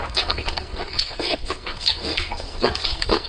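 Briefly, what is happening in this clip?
Close-miked eating: chewing and biting mouthfuls of rice and braised pork trotter, with wooden chopsticks clicking and scraping against a ceramic bowl. Many short clicks follow one another without pause.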